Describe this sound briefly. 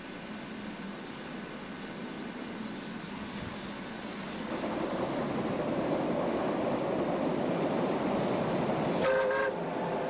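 KA 945, a KA-class 4-8-4 steam locomotive, and its train crossing a steel viaduct.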